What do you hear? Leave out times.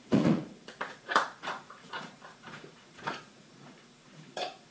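Plastic cups, jars and a wire whisk handled by a toddler, knocking and clinking together irregularly.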